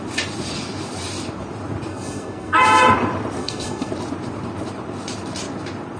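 A single short vehicle horn toot about three seconds in, over faint scratching of a marker colouring on paper.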